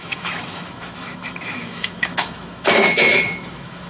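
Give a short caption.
Paper rustling and light taps as glued construction paper and a paper portfolio are handled and pressed down by hand.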